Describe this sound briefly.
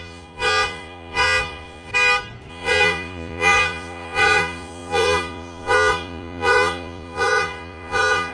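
A knock on the Ford F-150's window glass sets off its factory alarm through the added shock sensor.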